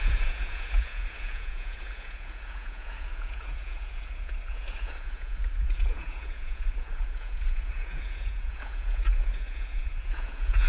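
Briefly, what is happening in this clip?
Rushing water of a shallow rocky river riffle around a kayak, with paddle strokes splashing and a steady low rumble underneath.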